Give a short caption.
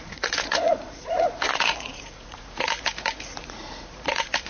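Pocket knife cutting and scraping into pine wood, hollowing out the bell mouth of a shepherd's flute.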